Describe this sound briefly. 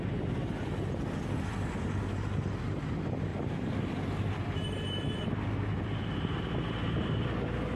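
Busy road traffic with a steady engine drone and wind buffeting the microphone. Vehicle horns honk several times, high and short.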